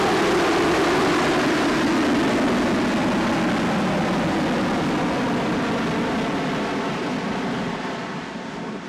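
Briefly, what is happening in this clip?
Harrier jump jet's Pegasus turbofan spooling up for a vertical take-off. A high whine climbs, holds steady.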